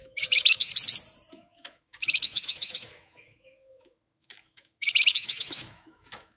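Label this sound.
songbird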